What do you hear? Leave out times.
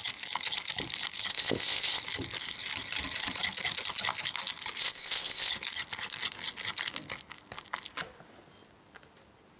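Wire whisk beating a cream cheese mixture in a small glass bowl.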